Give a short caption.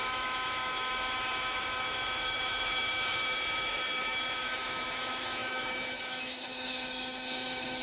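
CNC router spindle with an end mill milling 6061 aluminium plate.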